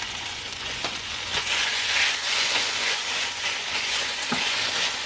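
Chopped peppers and shallot sizzling in a frying pan under cream cheese and tomato puree, with a wooden spoon stirring through them from about one and a half seconds in.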